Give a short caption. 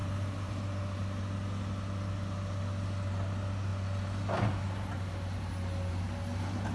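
Komatsu PC200 excavator's diesel engine running steadily as its boom and bucket paddle the pontoon through the water, its pitch rising and falling a little, with a few sharp knocks now and then.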